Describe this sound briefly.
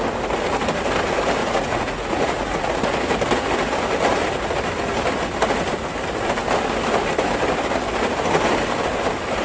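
Recorded hail falling on a roof: a steady, dense hiss of many tiny hits.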